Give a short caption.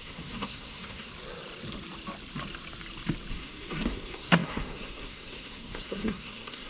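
Footsteps and scuffing through grass and onto wooden dock boards: irregular knocks and thumps.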